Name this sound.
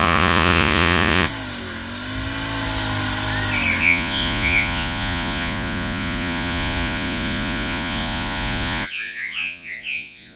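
brush cutter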